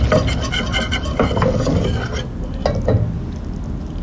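A utensil stirring a butter-and-flour roux in a pot, knocking and scraping against the pot in irregular clicks that die away about three seconds in.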